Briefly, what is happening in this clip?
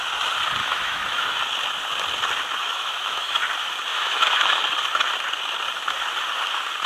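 Skis sliding over groomed snow.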